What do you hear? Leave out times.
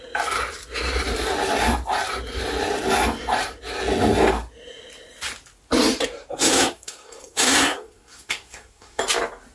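A small metal hand tool scraping and rubbing along the barrel channel of a wooden rifle stock, working loose chips of glass-fibre bedding compound, in a long run of strokes. After the scraping stops, a few separate light taps and clicks follow.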